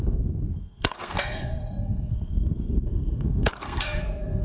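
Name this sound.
pistol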